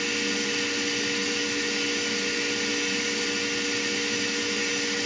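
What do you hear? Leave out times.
Steady drone of a ship's engine-room machinery and ventilation.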